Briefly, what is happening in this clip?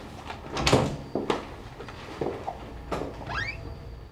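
Door and footstep sounds: a few soft knocks and thuds.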